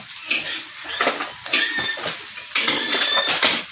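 Open wood-and-charcoal fire under a spit-roasted whole pig, crackling and hissing, with scattered pops and two brief higher hisses a little after the middle.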